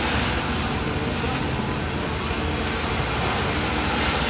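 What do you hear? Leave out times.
Storm wind and heavy seas heard from inside a boat's wheelhouse.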